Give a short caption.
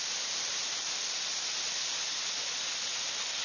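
Small forest waterfall splashing down a rock face into a rocky stream.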